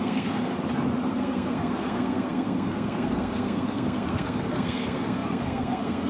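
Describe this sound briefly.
Diesel-powered lift concrete mixer running, a loud, steady engine drone with a few faint knocks.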